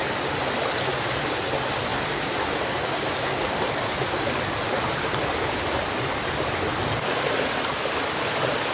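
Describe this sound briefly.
Steady rush of a nearby stream.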